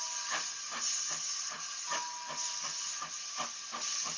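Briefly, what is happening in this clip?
Narrow-gauge steam locomotive hissing steam while standing.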